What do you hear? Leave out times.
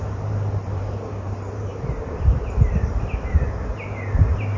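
Honeybee swarm buzzing steadily from a cluster hanging on a tree branch.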